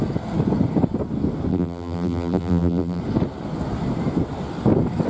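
A wooden fishing boat's engine running as it pushes through the surf, mixed with breaking waves and wind buffeting the microphone in an uneven low rumble.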